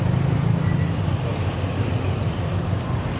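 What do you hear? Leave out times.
Steady low rumble of road traffic, with an engine running.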